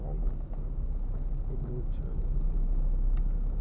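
Car driving, heard from inside the cabin: a steady low rumble of engine and road noise, with faint speech in the background.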